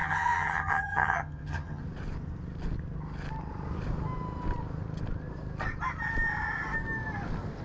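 Roosters crowing: a loud crow right at the start lasting about a second and a half, a fainter call around three and a half seconds in, and another long crow about five and a half seconds in. Faint regular crunching steps on pebbles and a low steady rumble run underneath.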